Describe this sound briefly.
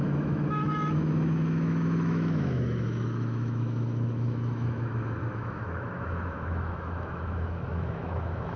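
A 1938 Chevrolet Master Deluxe's engine running as the car drives toward the listener and passes close by. Its pitch climbs and grows louder on the approach.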